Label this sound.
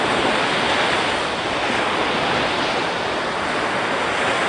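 ocean waves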